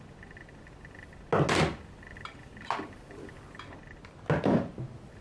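Hard plastic clatter of a flat iron and comb being handled: two louder clacks, about one and a half and four and a half seconds in, with a few lighter clicks between.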